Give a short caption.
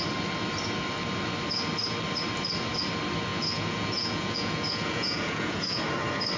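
Cricket chirping.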